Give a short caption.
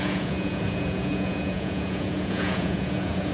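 Automatic spray-painting machine running.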